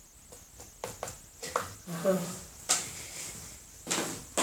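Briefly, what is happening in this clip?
A run of faint, irregular clicks and taps.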